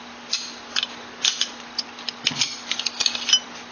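Steel wrench clicking and clinking against steel bar nuts on a chainsaw bar stud, a handful of sharp, irregularly spaced metal taps as the wrench is fitted and turned.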